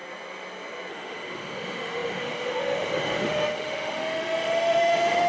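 Class 379 Electrostar electric multiple unit passing close by, growing steadily louder. Its motor whine rises in pitch as the train gathers speed, over the rumble of wheels on the track.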